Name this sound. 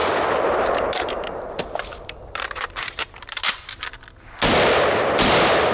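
rifle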